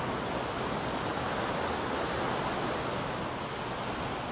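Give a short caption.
Small ocean waves breaking and washing up a sandy beach.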